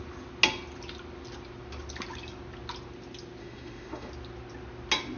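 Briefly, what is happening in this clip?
Silicone spatula scraping marinated meat and masala out of a plastic bowl into a steel pot and stirring it.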